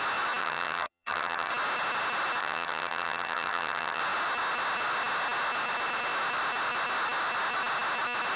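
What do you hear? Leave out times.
Raw binary data played back from a Compact Cassette, a bare bit stream with a sync bit every 8 bits and no error correction.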